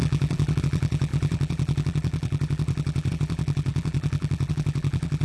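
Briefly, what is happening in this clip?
Kawasaki Vulcan S 650's parallel-twin engine through a Firetong slip-on exhaust with its dB killer baffle fitted.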